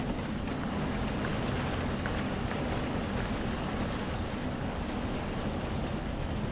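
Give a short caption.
Heavy rain on window glass with wind, heard from indoors: a steady hiss with scattered drop ticks over a low rumble.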